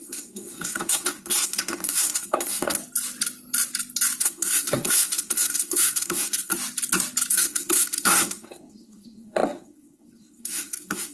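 Hand-held plastic spray bottle misting water onto potting soil: quick repeated trigger pumps, each a short click and hiss, about two or three a second, with a pause of about two seconds near the end before the pumping starts again.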